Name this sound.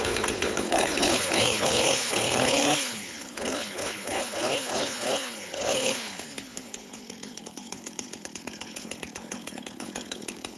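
chainsaw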